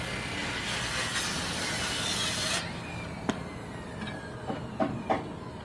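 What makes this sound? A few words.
circular saw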